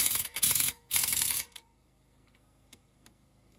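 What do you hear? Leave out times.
Heavy impact wrench hammering the lug nuts of a truck's aluminum wheel tight.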